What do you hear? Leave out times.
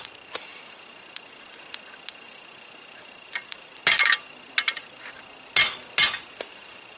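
Hand hammer forging hot metal held in tongs.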